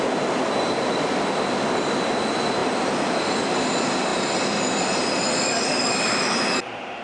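Seoul metro Line 2 train running into the station platform: a loud, even rumble of wheels on rail, with several high squealing tones building from about three seconds in as it slows. The sound cuts off abruptly near the end.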